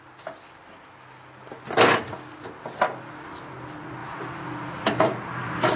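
Empty steel drums being moved and tipped up by hand, giving several sharp metal knocks and bumps, the loudest about one and a half seconds in. A low steady hum grows underneath in the second half.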